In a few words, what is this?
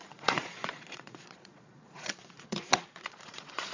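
plastic packaging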